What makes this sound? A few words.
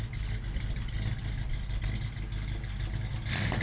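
car engine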